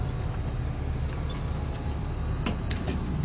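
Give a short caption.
Yard spotter truck's diesel engine running steadily with a low rumble.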